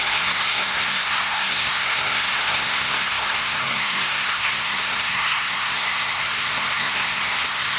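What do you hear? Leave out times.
Chicken drumsticks frying in hot fat in a cast-iron skillet as a gravy slurry is poured in.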